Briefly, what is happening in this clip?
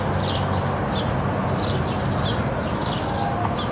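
Insects chirring steadily and high, with short high chirps repeating many times over the chirring.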